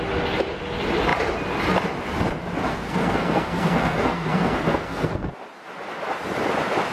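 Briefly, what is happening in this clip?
Kintetsu limited express train running through a station at speed, its wheels clattering rhythmically over the rail joints.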